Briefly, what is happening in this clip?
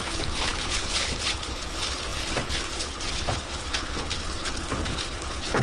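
Oil sizzling steadily under hotteok frying on a griddle, with scattered sharp clicks and knocks.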